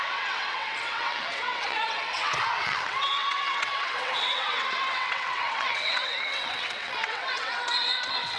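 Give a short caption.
Volleyball game sounds in a large gym hall: sneakers squeaking on the sport court, the ball being struck, and players' and spectators' voices.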